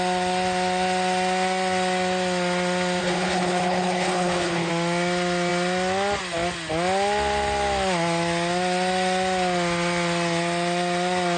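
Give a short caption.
STIHL 045 AVEK two-stroke chainsaw cutting through a thick oak log, the engine running steady and pulled down under load.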